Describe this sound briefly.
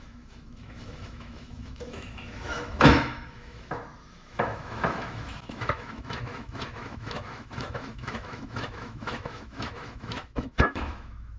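Titan Fitness compact leg press working through reps: the plate-loaded sled runs along its steel rails with a string of clicks and rattles from the carriage and iron plates.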